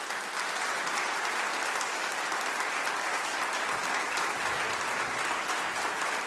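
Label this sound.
applause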